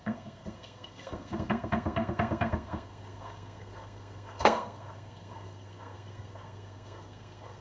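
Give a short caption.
Kitchen handling sounds as broccoli florets are broken off by hand onto a wooden cutting board.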